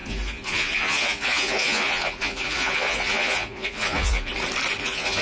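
Crinkling and rustling of suit fabric and its packaging being handled and unfolded, with irregular crackles.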